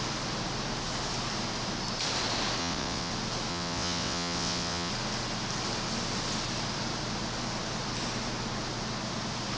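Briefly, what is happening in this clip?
Indoor swimming pool ambience: a steady low hum under an even wash of water noise as a swimmer kicks on her back.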